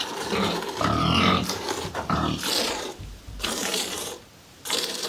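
A farm animal in the barn calling: one long, low call from about half a second in, followed by shorter noisy sounds about a second apart.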